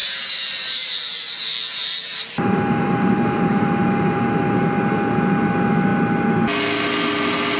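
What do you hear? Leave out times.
An angle grinder cutting into a steel knife blank.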